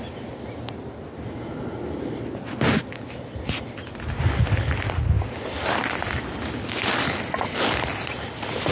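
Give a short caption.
Footsteps pushing through brambles and dry undergrowth.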